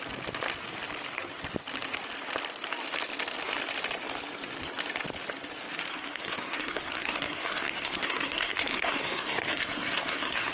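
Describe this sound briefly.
Mountain bike rolling along a dirt and gravel trail: tyres crunching.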